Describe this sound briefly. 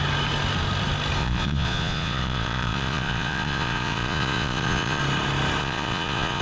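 Off-road vehicle engine running steadily at a cruise while riding over a gravel creek bed.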